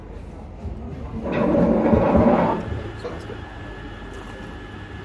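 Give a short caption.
Café background noise.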